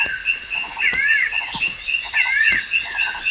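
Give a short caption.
Tropical forest ambience.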